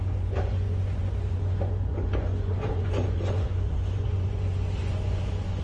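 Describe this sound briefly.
Hitachi ZX210 excavator's diesel engine running steadily, heard from inside the cab as a deep drone, with scattered clunks and rattles from the machine as it moves.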